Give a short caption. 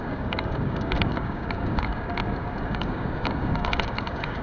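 Electric bike riding along a paved path.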